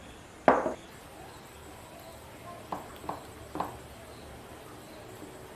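A ceramic bowl is set down on a wooden table with one sharp knock that rings briefly. About two seconds later come three lighter clicks, as dishes are touched on the table.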